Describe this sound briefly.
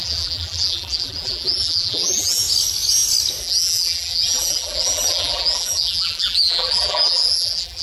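House martins and common swifts calling around the nests and nest boxes under the eaves. Many short, high chirps come in quick runs.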